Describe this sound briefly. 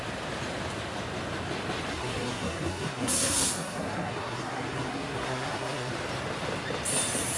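Autorack freight cars rolling past at steady speed, steel wheels rumbling and clattering over the rail joints. Brief high-pitched wheel squeals come in several times.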